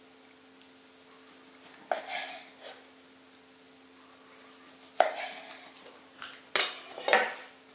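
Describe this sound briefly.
A kitchen knife slicing a firm, dense semi-smoked sausage on a wooden cutting board.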